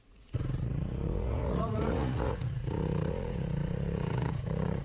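Dirt bike engine revving hard under load, cutting in suddenly about half a second in and held at high revs with a wavering pitch, then dropping away near the end.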